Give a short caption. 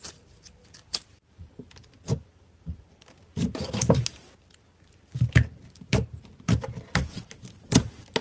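Clear slime being squeezed, stretched and pressed by hand, giving off many sharp irregular clicks and pops.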